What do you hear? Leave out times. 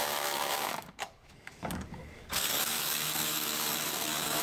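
Cordless electric ratchet running with a socket on hose clamps, snugging them up. There is one steady run of motor whine, a short pause with a few clicks.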